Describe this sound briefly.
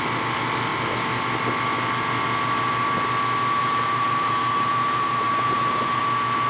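Motorboat engine running steadily at towing speed, a constant high whine over a low drone.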